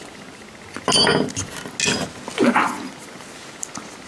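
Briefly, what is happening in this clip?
Small metal Torx driver tools clinking and clicking as they are handled and fitted together.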